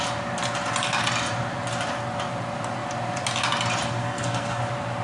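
Vending machine being used to buy a drink: three clusters of sharp clicks and light clatter, near the start, about a second in and about three and a half seconds in, over a steady hum.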